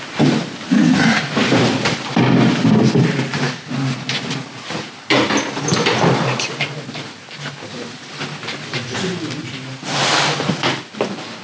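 Photographic prints and mat boards being handled: irregular rustles, slides and knocks as they are picked up and set against a display stand, the loudest knock about two seconds in.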